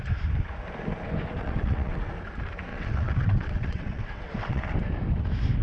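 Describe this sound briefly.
Wind buffeting the microphone during a mountain-bike descent, over mountain-bike tyres rolling on the dirt trail and the bike's small rattles and clicks.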